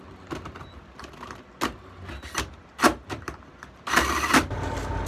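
Cordless drill with a hole saw biting into a pine pallet board in short, irregular bursts, the loudest about three and a half seconds in. Near the end a drill press running a drum sander takes over with a steady hum and a faint whine.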